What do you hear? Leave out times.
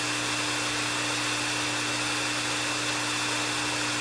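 Electric hair dryer running steadily.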